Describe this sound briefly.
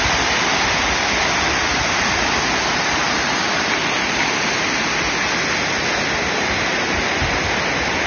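A tall waterfall spilling in many thin cascades down a mossy rock face: a steady, even rush of falling water. A few soft low thumps come through it.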